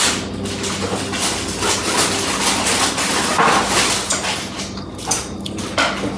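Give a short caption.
A whisk scraping and tapping against a mixing bowl as chocolate cake batter is scraped out into a metal baking pan.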